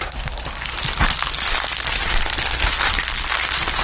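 Plastic film crinkling and crackling irregularly as a diamond-painting canvas with its clear protective cover film is handled.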